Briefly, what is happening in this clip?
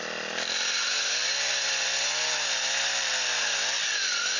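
Knockoff Honda GX50 four-stroke engine driving a pole chainsaw attachment through a log, revving up and down as it cuts. It is working with the engine held upside down and keeps running fine, easing off to a lower idle a few times.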